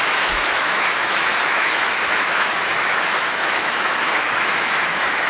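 Audience applauding, a steady dense clapping that cuts off abruptly at the end.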